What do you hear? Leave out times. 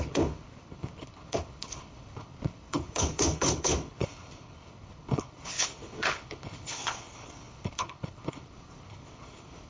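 Small hammer tapping a steel pin punch to drive a pin out of a Honda Z50A carburetor body held in a vise.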